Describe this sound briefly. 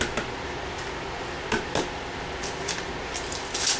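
Foil trading-card pack being handled, giving scattered crinkles and sharp clicks.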